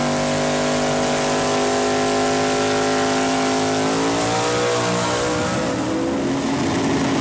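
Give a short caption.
V8 drag-racing cars' engines revving and accelerating hard, their pitch climbing in long rising sweeps.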